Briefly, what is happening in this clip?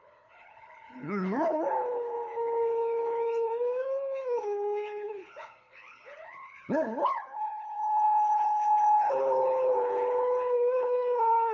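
A harlequin Great Dane howling.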